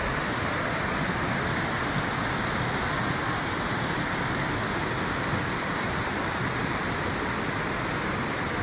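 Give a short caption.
Waterfall cascade: water rushing steadily over smooth rock and between boulders in a continuous, even rush.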